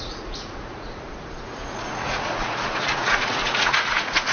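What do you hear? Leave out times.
Birds chirping over a steady outdoor rumble.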